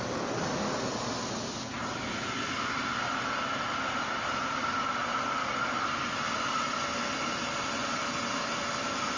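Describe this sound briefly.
Hot-water extraction carpet-cleaning wand working the carpet.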